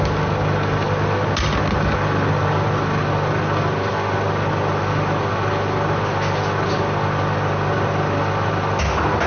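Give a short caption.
Beko WM5122S front-loading washing machine on its interim spin, the drum and motor running with a steady hum.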